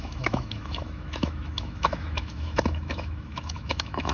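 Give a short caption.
A dog eating wet canned food.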